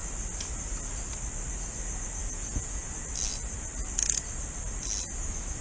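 Evening insect chorus: a steady, high, continuous trilling. Three short rustles come in the middle.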